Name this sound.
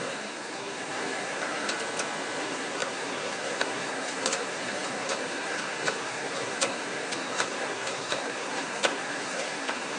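space heater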